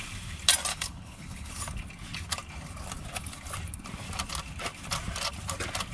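Scattered, irregular clicks and light knocks of hand tools and parts being handled, over a steady low hum.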